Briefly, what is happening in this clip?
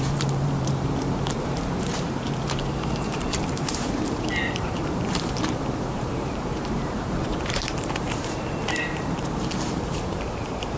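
Eastern gray squirrel eating bird seed and nuts, with irregular sharp crunches and clicks as it bites and chews. A few short high chirps sound now and then.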